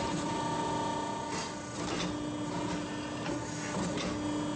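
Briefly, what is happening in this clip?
Hydraulic forging press running while it punches the eye in a hot steel axe billet: a steady machine hum with a higher tone that comes and goes, and scattered clicks and knocks of steel on steel.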